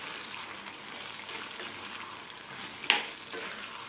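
Fried vegetable manchurian balls sizzling in a thick soy-chilli sauce in a non-stick wok over a high flame, being stirred and turned over with a wooden spatula. There is one sharp knock about three seconds in.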